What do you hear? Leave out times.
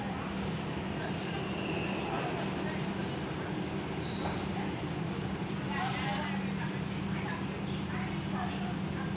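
R142 subway car running between stations, heard from inside the car: a steady, loud rumble of wheels on rails and the car's running gear that holds even throughout.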